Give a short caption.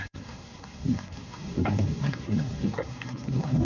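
Inside a car: the turn-signal indicator ticking, over low soft thumps and rustles from the windscreen wipers sweeping.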